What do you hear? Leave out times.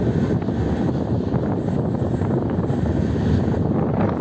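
Moving passenger train heard from on board: a loud, steady rumble of wheels on rail mixed with rushing air.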